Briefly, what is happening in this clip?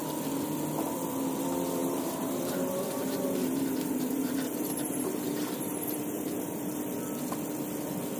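A steady motor drone whose pitch shifts slowly a few times.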